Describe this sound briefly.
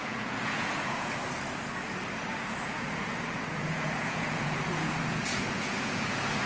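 City street traffic: a steady hum of road vehicles.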